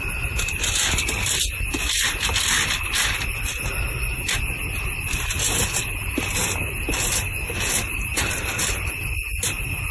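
Steady high insect chirring, with irregular sharp clicks and rustles scattered through it.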